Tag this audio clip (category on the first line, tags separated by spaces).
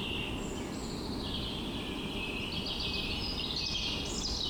Soundscapes > Nature
data-to-sound field-recording natural-soundscape weather-data modified-soundscape Dendrophone artistic-intervention sound-installation raspberry-pi alice-holt-forest phenological-recording soundscape nature